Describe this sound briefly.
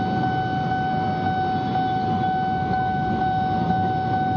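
Railway level-crossing warning alarm sounding as one steady high tone over the low running noise of a crowd of idling motorcycles.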